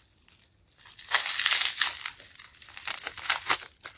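Parcel packaging crinkling and rustling as it is handled and pulled at to open it, with short crackles, starting about a second in.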